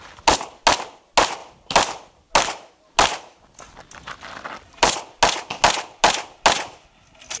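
Rapid pistol fire from an Open-division 9mm major pistol: six shots about half a second apart, a pause of almost two seconds, then five more in quick succession and a fainter pop just after; the sound then cuts off suddenly.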